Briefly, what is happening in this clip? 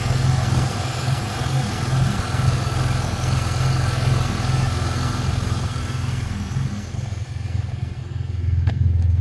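Mazda 323F V6 engine idling steadily.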